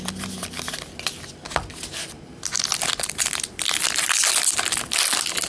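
Crinkly card-pack wrapping being handled and crumpled, with soft card rustling at first. A dense crackle starts about two and a half seconds in and is loudest near the end.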